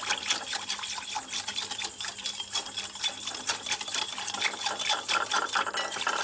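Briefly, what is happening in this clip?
Wire whisk beating a thin liquid cake batter in a glass bowl: quick, steady, rhythmic clinking of the wires against the glass with a wet sloshing.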